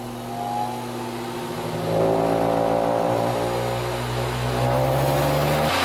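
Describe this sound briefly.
GS Electric 2 hp 130-volt DC treadmill motor with a cast iron flywheel, running free with nothing driven.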